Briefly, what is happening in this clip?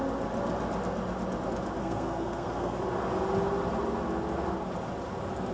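Preserved London Transport RT double-decker bus's AEC six-cylinder diesel engine and transmission, heard from the upper deck as the bus drives along.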